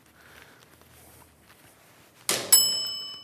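A knock about two and a half seconds in, followed at once by a bright metallic ding that rings for under a second. It is the tossed magnetic work light striking and sticking to a steel cabinet.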